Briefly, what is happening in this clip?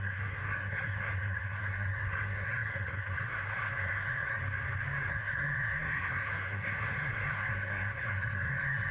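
Dirt-track race car engine heard loud from inside the cockpit, running hard around the track, its note rising and falling as the throttle opens and lifts through the turns.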